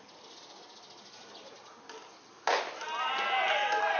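A pitched baseball smacking into the catcher's mitt with one sharp pop more than two and a half seconds in, then loud drawn-out shouted calls from voices at the field.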